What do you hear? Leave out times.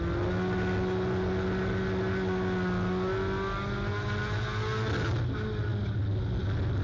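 Four-cylinder race car engine heard from inside the car's cockpit at high revs, its pitch dropping as the driver lifts into each turn and climbing again down the straights, several times over.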